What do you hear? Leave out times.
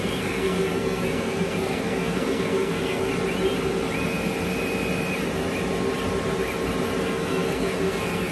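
Glowforge Pro laser cutter running: a steady whir from its fans and air handling. Over it, the head's motors whine up in pitch, hold and come back down as the head travels.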